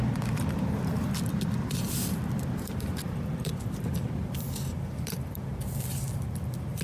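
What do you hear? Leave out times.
A steel hand tool clicking, tapping and scraping against a thermite-melted aluminium combination lock and its slag as it is pried apart. Scattered sharp metallic clicks.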